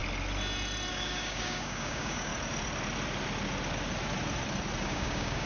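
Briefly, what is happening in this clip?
Slow heavy traffic passing close by.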